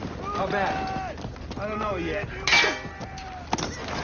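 Battle scene from a war drama's soundtrack: men's raised voices, then one loud blast a little before the three-second mark with a brief ring after it, and a sharp crack near the end.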